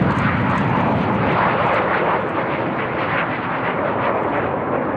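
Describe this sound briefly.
Two Kawasaki T-4 jet trainers taking off in formation, their twin turbofan engines at takeoff power: a loud, steady jet roar with crackle, growing duller as the pair climbs away.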